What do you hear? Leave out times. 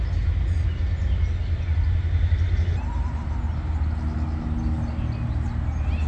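Outdoor park ambience.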